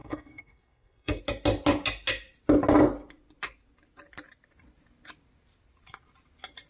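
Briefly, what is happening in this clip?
Hammer tapping a steel punch against the metal instruction plate on a steel 1-2-3 block.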